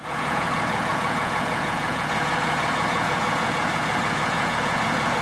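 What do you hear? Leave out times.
Diesel engine of a small Planet diesel shunting locomotive running steadily at a low, even speed.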